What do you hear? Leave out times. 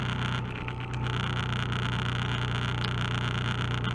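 Cruiser motorcycle engine running steadily under way, with road and wind noise on the mount.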